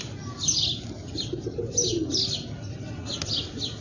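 Birds chirping: a steady run of short high chirps that fall in pitch, a few a second, with a faint low pigeon-like coo about halfway through.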